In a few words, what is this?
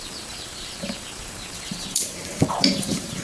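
reloading press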